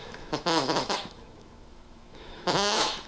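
A dog vocalizing in three short sounds, one to two seconds apart.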